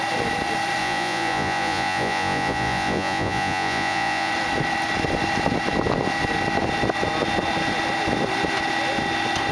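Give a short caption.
Krone BiG X 1100 self-propelled forage harvester running, its engine and drives making a steady loud noise with several steady whines.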